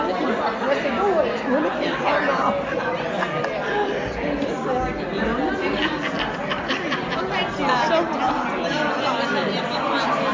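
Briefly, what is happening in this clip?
Chatter of many people talking at once, several overlapping conversations with no single voice standing out.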